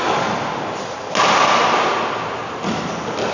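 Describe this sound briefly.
Badminton rackets striking a shuttlecock in a doubles rally: a series of sharp hits.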